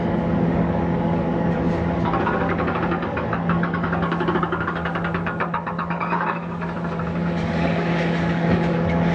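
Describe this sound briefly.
Diesel engine of a demolition excavator running steadily, with several stretches of rapid rattling as the machine works.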